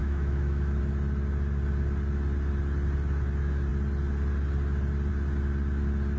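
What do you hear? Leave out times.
Steady, loud engine drone: a deep hum with several steady tones above it, holding the same pitch.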